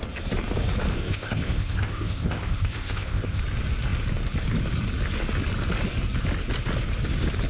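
Wind buffeting the microphone over the rattle and tyre noise of a mountain bike riding fast over rough trail. It swells about half a second in and then holds loud and steady.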